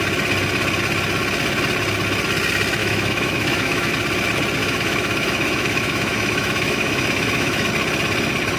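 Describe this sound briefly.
Barge machinery engine running steadily while sand is unloaded: a constant loud drone with a high whine on top.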